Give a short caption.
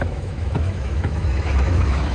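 A car running on the road.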